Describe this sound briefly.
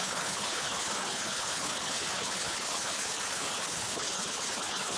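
River rapids.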